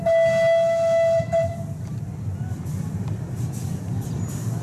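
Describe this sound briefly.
Single-note steam whistle of a Cagney 15-inch-gauge miniature steam locomotive.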